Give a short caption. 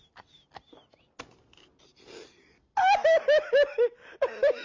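Cats meowing.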